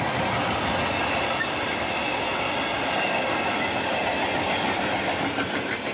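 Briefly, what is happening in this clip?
Freight train of tank wagons hauled by an EU07 electric locomotive passing close by, its wheels clattering over the rail joints.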